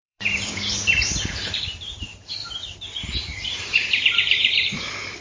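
Small songbirds chirping and twittering, with a fast trill of rapidly repeated notes about four seconds in, over a low hum with muffled low thumps.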